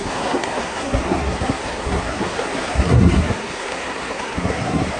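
Stream water flowing steadily, with a louder low rumble about three seconds in.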